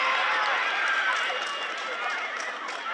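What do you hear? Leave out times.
Several high-pitched young voices shouting and screaming over one another in celebration of a goal, starting suddenly and going on throughout.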